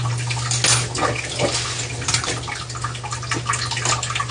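Crab, string beans and squash in coconut milk simmering in a frying pan, with soft bubbling and scattered crackles over a steady low hum.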